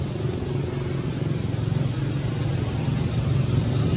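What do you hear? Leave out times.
A steady low engine hum that grows gradually louder.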